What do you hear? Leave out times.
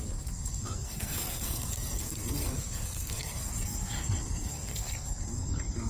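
Forest ambience: a steady, thin high insect drone.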